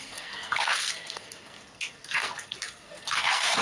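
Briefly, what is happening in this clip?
A baby splashing bathwater with her hands in a tub, in several bursts of splashing separated by quieter gaps.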